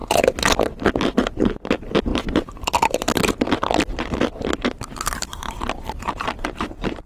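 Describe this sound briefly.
Close-up sounds of biting and chewing chocolate-coated ice cream, the hard chocolate shell cracking and crunching in many quick, sharp bites.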